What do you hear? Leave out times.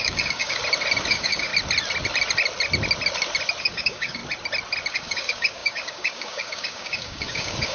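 Birds calling in a dense, rapid, continuous chatter.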